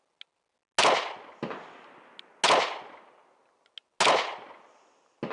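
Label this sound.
pistol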